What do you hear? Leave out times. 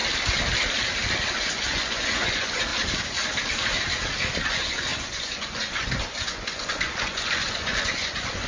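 Hail and heavy rain pelting the pavement and parked cars.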